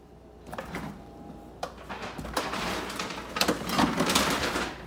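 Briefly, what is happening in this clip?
Stainless-steel double-door refrigerator being opened.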